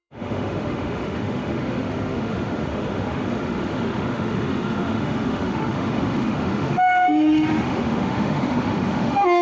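Indian Railways electric locomotive passing at speed, with a steady rumble of wheels on rail. A train horn gives a short blast about seven seconds in and a longer, louder blast near the end.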